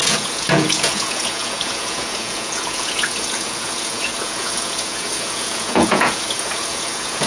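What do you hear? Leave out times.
Tap water running steadily into a sink, with a few knocks of parts being handled under the stream.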